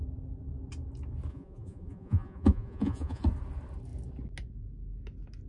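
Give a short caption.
Paper bakery bag crinkling and rustling as it is handled.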